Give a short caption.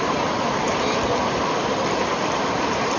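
Fast-flowing Ganges river water rushing and splashing, a steady wash of noise with no breaks.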